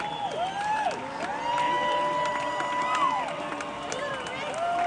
Cheering in a baseball setting
clapping, cheering, crowd, baseball, sports, applause, ballpark